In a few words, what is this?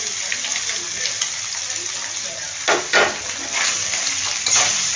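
frying pan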